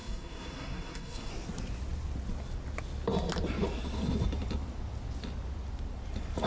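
Low steady rumble with a couple of sharp knocks, one about three seconds in and one near the end, from someone climbing down grated dock steps while gripping a metal handrail.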